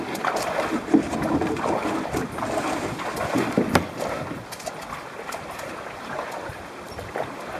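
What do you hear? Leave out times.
Lake water splashing and lapping around the hull of a Hobie sailboat in the shallows, with a few brief knocks.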